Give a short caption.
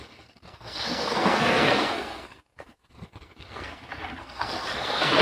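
Sea waves washing in over shore rocks.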